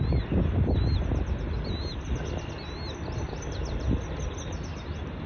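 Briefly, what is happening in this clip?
Small birds chirping: short, repeated high notes with a fainter high twittering above them, over a steady outdoor hiss.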